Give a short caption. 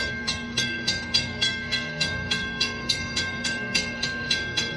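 Railroad grade-crossing warning bell ringing in rapid, even strikes.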